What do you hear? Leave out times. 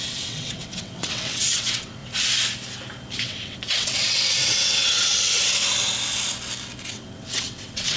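Craft knife blade drawn through foam board, a faint scratchy hiss in several long strokes with a few short clicks between them.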